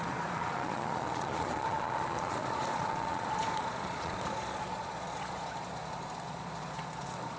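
Fishing reel being cranked as a fish is reeled in, a whirring that swells for a few seconds, with a sharp click just after the start and a faint steady low hum underneath.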